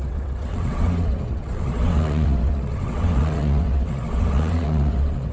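Audi 2.0 TDI BPW four-cylinder pumpe-düse diesel engine idling, then revved up and back down several times, about once a second, before settling back to idle. The engine has just been restarted after a rocker cover refit, with oil pressure still building to the hydraulic lifters.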